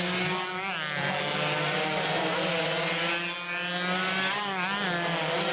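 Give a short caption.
Several two-stroke 116cc underbone race motorcycles running at high revs through a corner, their engine notes dropping and rising as they brake and accelerate past.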